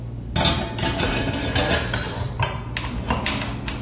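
Metal clinks and scrapes from fitting a saw blade onto the spindle of a Bosch GKS 140 circular saw: irregular sharp knocks and rattles starting about half a second in.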